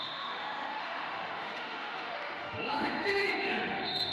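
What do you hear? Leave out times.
A basketball bouncing on the court amid the steady din of a packed gym crowd's voices.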